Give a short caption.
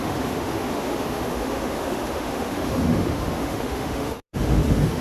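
Heavy rain pouring steadily.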